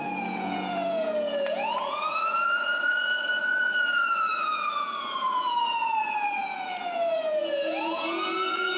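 A wailing siren: its pitch sinks, climbs quickly about a second in, slides slowly back down over about four seconds, and climbs again near the end, over a steady hiss.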